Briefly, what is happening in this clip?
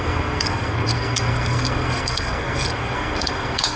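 Spark test on a Honda CB350 twin.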